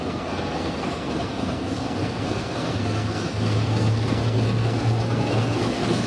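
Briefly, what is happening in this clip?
British Rail Class 24 diesel locomotive D5061 running light at low speed, its Sulzer six-cylinder diesel engine humming steadily and growing louder as the locomotive comes past close by.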